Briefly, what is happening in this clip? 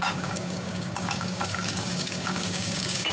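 Whole garlic cloves sizzling in hot oil in a nonstick pot, with scattered sharp pops and clicks, over a steady low hum.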